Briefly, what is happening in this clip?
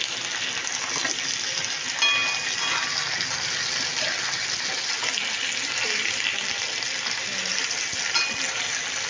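Sliced potatoes sizzling steadily in hot oil on a flat tawa.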